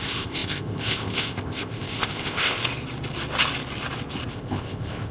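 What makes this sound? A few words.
handling noise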